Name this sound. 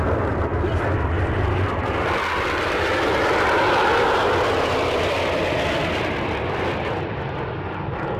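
jet aircraft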